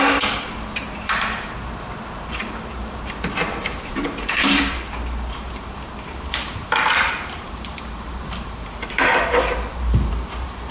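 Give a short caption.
Scattered clicks and knocks of test leads and banana plugs being handled and pushed into terminal sockets.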